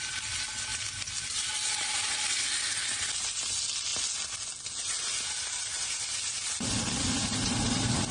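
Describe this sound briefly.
Steak searing in a steel pan: a loud, steady sizzle of fat frying.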